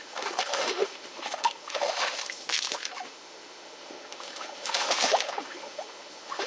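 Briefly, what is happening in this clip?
Rubber waders wading through shallow, muddy stream water.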